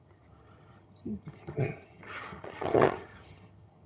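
Soft handling noises: after about a second of quiet, a few faint rustles and light bumps as a small solar panel is laid on a table and a bundle of USB charging cables is picked up.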